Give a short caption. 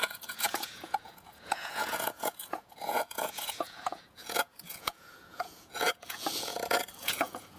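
Lionsteel SR-1's D2 steel knife blade cutting into a wooden block by hand.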